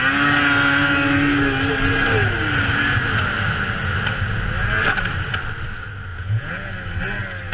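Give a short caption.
Racing snowmobile engine heard from the rider's seat, revving up and dropping back over and over as the sled accelerates and slows through the course.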